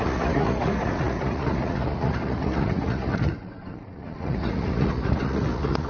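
A tractor engine running steadily while it drives a John Deere manure spreader's apron chain and unloader bars. The sound drops away for about a second a little past halfway, then comes back.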